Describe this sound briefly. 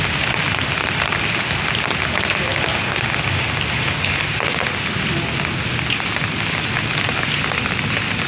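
Steady rain falling on leaves and grass: an even hiss full of close, sharp drop ticks.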